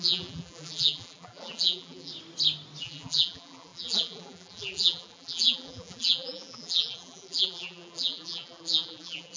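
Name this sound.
bird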